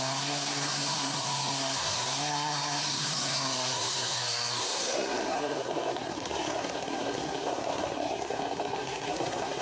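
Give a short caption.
Gasoline chainsaw running at high revs as it cuts into a coconut palm trunk, its engine note dipping and recovering again and again as the chain bites into the wood.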